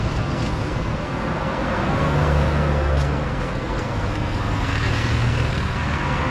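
Steady road traffic noise, with passing vehicles rumbling louder twice, and a few faint taps.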